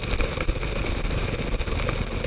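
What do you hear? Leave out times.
Steady crackling hiss of wind and blowing snow on a camera lying in the snow.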